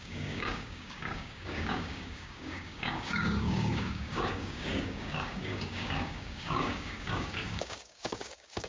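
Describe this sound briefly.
Small white pig grunting repeatedly as it drinks water from a plastic wading pool.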